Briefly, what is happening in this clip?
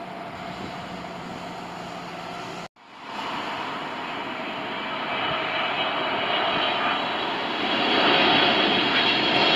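Boeing 777 jet engines on final approach, passing close: a rising rush that swells to a loud peak and fades.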